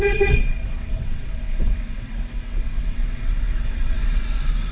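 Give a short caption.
Steady low engine and road rumble heard from inside a car cabin as the car creeps forward slowly.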